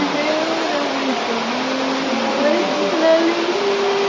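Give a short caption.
A faint voice with long, drawn-out pitched tones that step and glide slowly, over a steady hiss.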